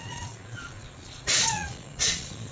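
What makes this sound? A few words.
animal calls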